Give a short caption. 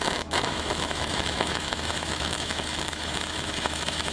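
Stick-welding arc (MMA) from a DECAPOWER XTRAMIG 200SYN inverter at 90 A with a 3 mm electrode on 2 mm wall steel tube.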